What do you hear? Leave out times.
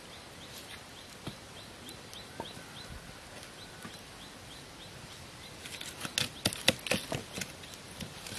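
Green bamboo tubes and sticks knocking and clattering against a wooden frame as they are stood upright over a campfire. The knocks come in scattered ones and twos.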